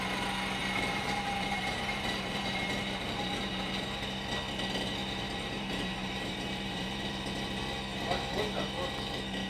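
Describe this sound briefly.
Petrol brush cutter's small engine running with its toothed metal blade spinning.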